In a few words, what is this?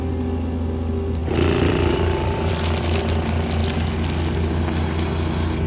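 suction machine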